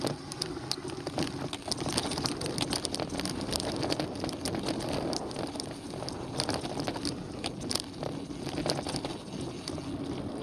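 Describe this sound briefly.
Mountain bike riding a dirt trail: knobby tyres rolling over the dirt and the bike rattling with many sharp clicks over bumps, with wind buffeting the microphone.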